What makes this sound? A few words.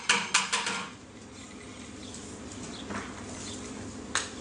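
pouring grain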